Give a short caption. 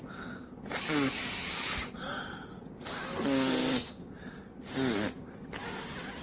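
A girl huffing warm breath onto a heat-sensitive silicone Pop It Pets toy to make it change colour: about six breathy exhales, three of them with a short voiced 'haa'.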